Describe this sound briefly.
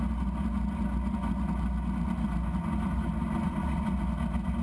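Drag car's engine running steadily at low revs with no revving, heard from inside the cabin.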